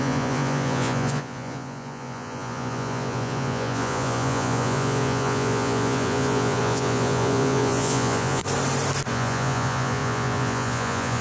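Crane engine running steadily, a low even hum heard inside the operator's cab, dipping briefly about one and a half seconds in and building back. A couple of sharp clicks about eight and a half seconds in.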